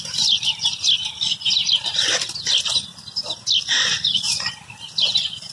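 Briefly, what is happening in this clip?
Rubber-powered Flex model ornithopter flapping its wings in flight.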